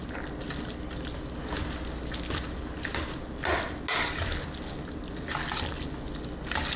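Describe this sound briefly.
Cooked spaghetti and meat sauce being stirred and tossed in a large plastic mixing bowl, giving soft wet stirring sounds.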